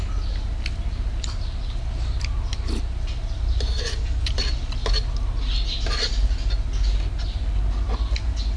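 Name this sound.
spoon and pan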